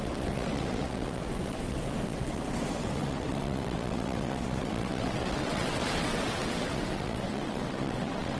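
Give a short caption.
Ocean surf breaking on rocks, a steady wash that swells louder as waves come in.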